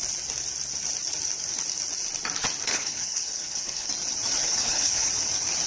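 Chopped onions sizzling steadily in hot oil in a stainless steel kadai, with a steel slotted spoon clinking twice against the pan about two and a half seconds in as they are stirred.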